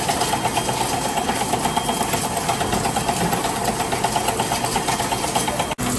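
Plastic grinding machine running with a fast, even rattle, while crushed red plastic pours from its chute into a sack.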